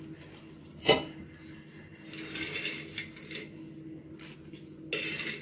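Spoon knocking and scraping in a nonstick pan as fried soya chunks go into the chilli sauce: one sharp clink about half a second in, then lighter scraping twice. A steady low hum runs underneath.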